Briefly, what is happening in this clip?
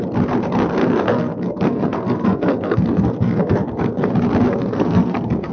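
Many fireworks going off at once across a city: countless distant bangs and crackles overlapping into a continuous rumbling, rain-like crackle, with no let-up.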